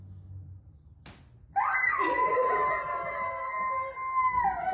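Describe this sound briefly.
Rubber-chicken squeak toys screaming.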